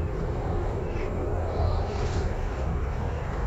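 Honeybees buzzing faintly around an open Layens hive, with a few soft taps as the wooden frames are handled.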